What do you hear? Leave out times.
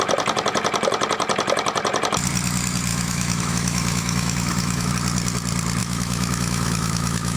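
Home-built model flame-eater engine running with a fast, even clatter while driving a belt and line-shaft transmission.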